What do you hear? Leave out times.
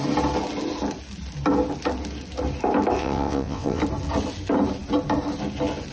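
Beetroot chilla batter sizzling in a hot pan, with a spatula scraping and tapping against the pan at irregular moments.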